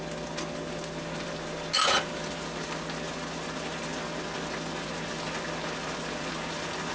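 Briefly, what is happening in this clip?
Venison hamburger helper simmering in a skillet, a steady soft bubbling.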